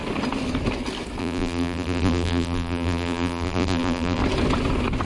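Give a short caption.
Mountain bike riding fast down a rough trail: tyres rumbling over dirt and rock, the bike rattling with many small knocks, and wind noise on the microphone, with a faint steady hum underneath.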